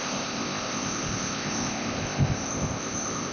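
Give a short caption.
Carrier window-type air conditioner running steadily, its compressor and fan giving an even hum and whoosh with a few held tones. The unit is running while it is charged with R22 refrigerant vapor through the manifold gauge.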